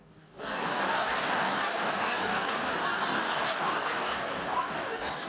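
Studio audience laughing, breaking out suddenly about half a second in and carrying on loudly, preceded by a small click.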